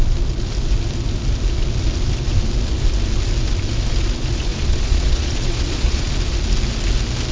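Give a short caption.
Steady in-cabin noise of a car driving at about 80 km/h in rain: a low rumble of tyres and engine under an even hiss of rain on the windscreen.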